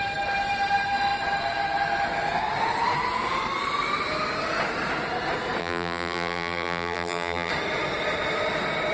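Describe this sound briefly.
R160B subway train with Siemens propulsion pulling out of the station.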